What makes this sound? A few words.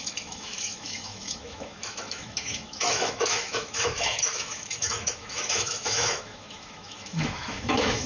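dishes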